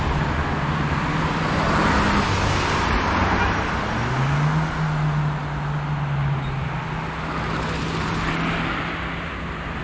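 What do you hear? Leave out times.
Street traffic.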